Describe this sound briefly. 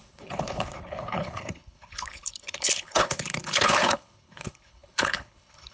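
A series of irregular scraping and rustling noises in short bursts, with quieter gaps between them.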